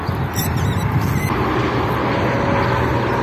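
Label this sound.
engine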